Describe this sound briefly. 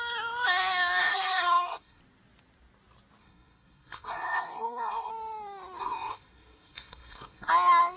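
Domestic cat yowling in several long, drawn-out, wavering calls, with short pauses between them.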